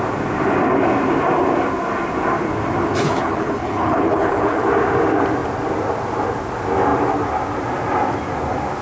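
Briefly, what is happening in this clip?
Airplane passing overhead: a continuous rushing engine noise that swells and eases in level.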